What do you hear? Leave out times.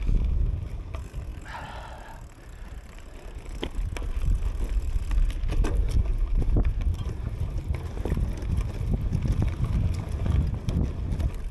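Cube Cross Race gravel bike riding over a dirt forest trail: tyres rolling on dirt with a steady low rumble, and frequent short rattles and knocks as the bike goes over bumps.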